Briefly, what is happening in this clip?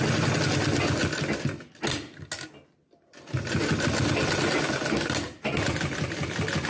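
Straight-stitch sewing machine running in several bursts of rapid needle strokes, stopping briefly between them, as it sews a pocket edge on white cotton fabric.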